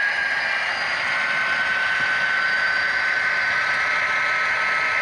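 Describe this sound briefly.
HO scale model freight train rolling past, with a steady high-pitched mechanical whine and hiss of small motors, gears and wheels on the track.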